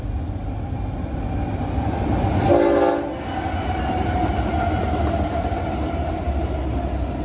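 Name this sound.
freight train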